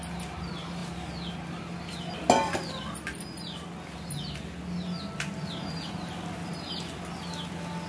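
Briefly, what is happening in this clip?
Steel plates and bowls clinking sharply a few times as masala paste is mixed by hand in a steel plate, over a steady low hum. A bird chirps in the background throughout, a short falling chirp repeated over and over.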